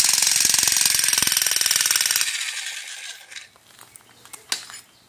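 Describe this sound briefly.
Stark 2200 W electric demolition hammer with a spade bit pounding into soil.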